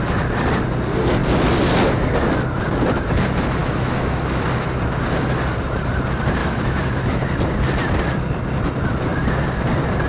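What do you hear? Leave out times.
Motorcycle engine running steadily while riding, with road and wind noise rushing over the camera microphone.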